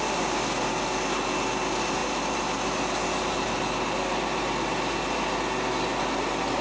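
Truck-mounted HIAB loader crane working, its truck engine and hydraulic pump giving a steady mechanical hum with a faint steady whine as it lifts a heavy bell.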